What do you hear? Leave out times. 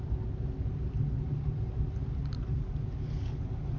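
Tour boat's engine running steadily under way: a low, even drone with a constant hum, heard from the open passenger deck.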